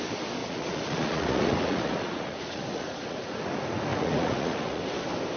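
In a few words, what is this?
surf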